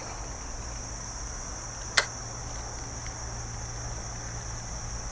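Steady high-pitched chorus of insects over a low rumble, with one sharp click about halfway through.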